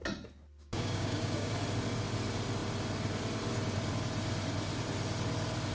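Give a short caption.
Shoe finishing machine's abrasive wheel spinning, a steady hum with a dense grinding rush, as a leather sole is pressed against it and sanded.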